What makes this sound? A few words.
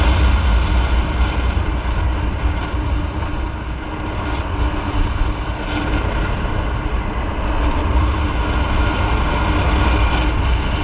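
motorcycle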